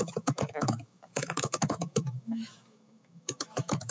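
Typing on a computer keyboard: quick runs of keystrokes in bursts, with a pause of about a second in the second half before the typing starts again.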